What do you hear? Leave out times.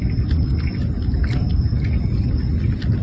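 Orange tabby cat chewing a raw fresh fish, its teeth making irregular soft clicks on the flesh and bones, over a steady low rumble.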